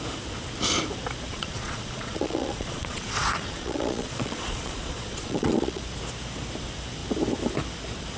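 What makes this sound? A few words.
cat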